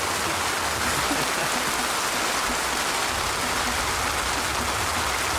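Wind and rain of a squall: a steady, loud rushing noise, with wind rumbling on the microphone.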